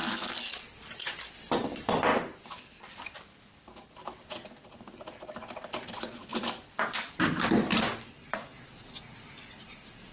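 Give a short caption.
Hand drill boring a hole through a small wooden block.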